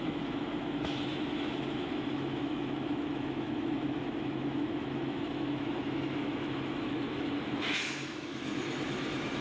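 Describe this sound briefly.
NDM6 narrow-gauge diesel locomotive idling at a standstill.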